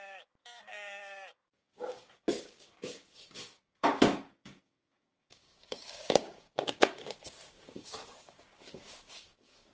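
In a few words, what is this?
cable handling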